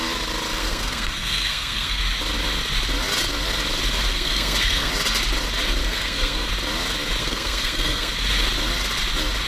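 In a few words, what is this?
dirt bike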